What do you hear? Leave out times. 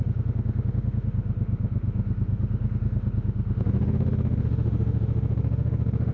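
Triumph Scrambler 1200 XC's 1200 cc parallel-twin engine running at low revs while the bike rides slowly in city traffic.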